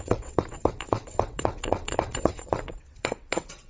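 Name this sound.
mortar and pestle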